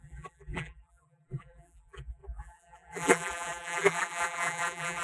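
A few light clicks and knocks, then about three seconds in a sharp clunk as the starter engages and cranks the Mahindra Bolero Power Plus's three-cylinder diesel with a steady, rhythmic churn. This is a start attempt on an engine that would not start because its fuel pump was not switching on (code P0627).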